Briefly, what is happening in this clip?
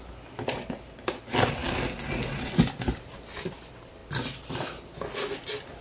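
A small knife slitting packing tape along a cardboard box, with irregular scrapes, rustles and clicks of the cardboard as the tape is cut and the flaps are pulled open.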